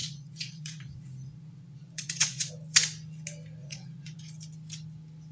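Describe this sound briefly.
Dry, papery skins being peeled off red onions by hand and with a small knife: scattered short, crisp rustles and crackles, with a faint steady hum beneath.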